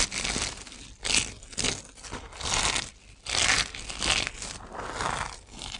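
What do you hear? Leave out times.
Hands crushing and crumbling crunchy carved soap bars and thin soap plates into flakes: dense crunching and crackling in repeated bursts, with short pauses between squeezes.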